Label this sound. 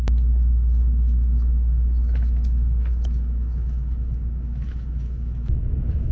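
train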